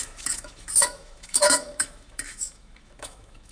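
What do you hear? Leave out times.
Metal forks clinking and scraping against large stainless steel plates as noodles are gathered up, an irregular run of sharp clicks.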